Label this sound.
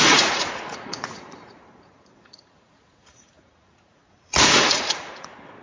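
shotgun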